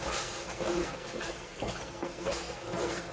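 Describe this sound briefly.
Wooden spoon stirring a thick tomato-and-pepper stew base frying in a pot, no water added yet.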